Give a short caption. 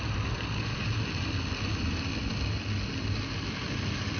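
Electric pottery wheel running with a low hum while a metal trimming tool scrapes the foot of a stoneware plate as it turns.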